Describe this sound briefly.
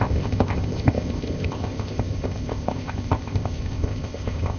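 Chicken and broth at a rolling boil in a large enamel stockpot: a steady low rumble of bubbling with many small irregular pops.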